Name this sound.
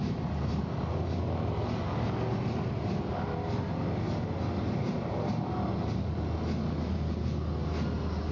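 vehicle engine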